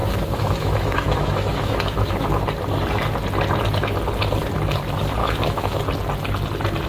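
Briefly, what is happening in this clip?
Tomato sauce bubbling and sizzling in a pot of rice-stuffed sausages, a steady crackle of small pops with a low hum underneath.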